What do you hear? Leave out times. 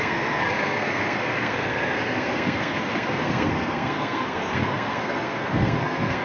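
Rear-loader garbage truck's diesel engine running close by.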